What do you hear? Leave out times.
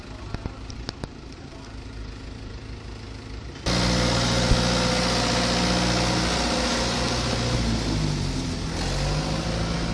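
Farm tractor's diesel engine running as the tractor drives and turns.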